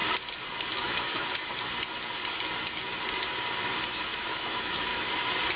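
Vegetable peeler scraping the skin off a carrot in repeated short strokes, faint over a steady hiss.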